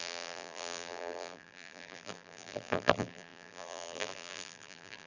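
Cardboard smartphone box being handled and opened by hand: a sliding, rubbing scrape for about two seconds, then a few light taps and knocks of the packaging.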